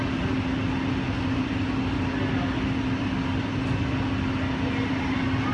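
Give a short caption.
Steady mechanical hum with a constant low tone, the kind made by the ventilation and air-handling system of a large indoor sports hall.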